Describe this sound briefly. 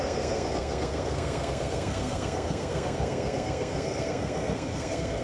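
IAME Pampa tractor's hot-bulb two-stroke engine running at idle with a steady, rapid chugging beat.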